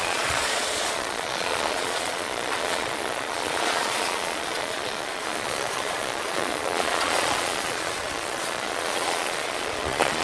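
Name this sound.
waves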